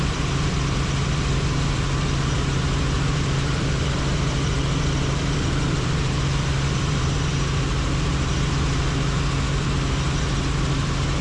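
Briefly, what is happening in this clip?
Helicopter engine and rotors running steadily: a loud, unchanging drone with a strong low hum and a wide hiss over it.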